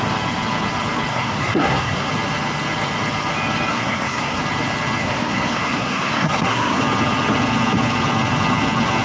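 Electric stand mixer running steadily, its motor humming as the wire whisk beats egg whites into meringue. There is one sharp knock about one and a half seconds in.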